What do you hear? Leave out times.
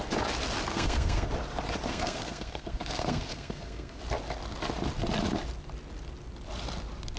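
Plastic garbage bags, tissue paper and a cardboard shoebox rustling and crinkling as they are handled, in a string of short crackles.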